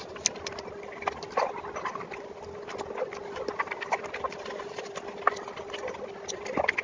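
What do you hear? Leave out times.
Close-miked eating by hand: wet chewing and lip smacking with irregular clicks and squelches as curry-soaked egg and fried rice are eaten, over a faint steady hum.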